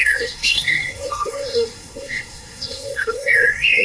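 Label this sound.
bird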